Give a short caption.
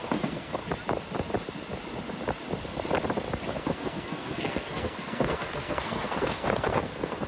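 Passenger train running along the track, heard from inside the carriage.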